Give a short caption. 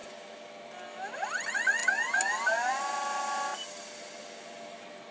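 Motor whine from a Denford Orac CNC lathe.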